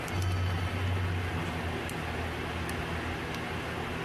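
A steady low rumble, louder for about a second shortly after the start, with a couple of faint ticks.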